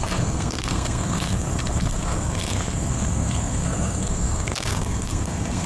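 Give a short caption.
Footsteps and scuffs on an asphalt-shingle roof: a handful of separate clicks and scrapes.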